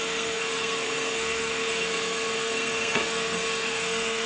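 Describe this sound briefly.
WM210V bench lathe running with a steady hum and a faint whine.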